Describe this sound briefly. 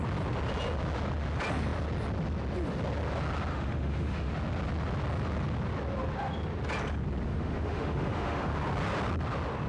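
A continuous deep rumbling roar that holds steady throughout, its weight in the low end, with a few faint short hisses over it.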